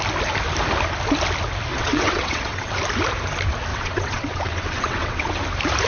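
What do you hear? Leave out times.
Small lake waves lapping and splashing at a shallow, rocky shoreline.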